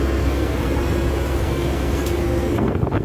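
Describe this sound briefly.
Bus engine drone and road noise inside the cabin of a moving bus.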